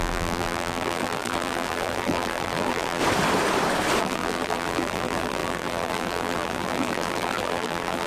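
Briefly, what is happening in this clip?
Sea surf washing over rocks, a steady rush of waves.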